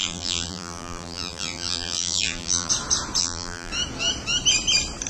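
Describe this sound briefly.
Common mynas calling.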